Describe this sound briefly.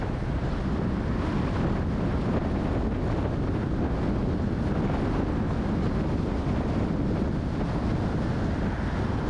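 Steady wind rushing over the microphone, mixed with the road and tyre noise of a car driving along.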